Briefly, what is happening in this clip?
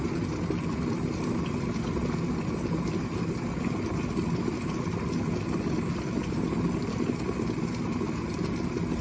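Water at a full rolling boil in a glass electric kettle: a steady, low bubbling rumble.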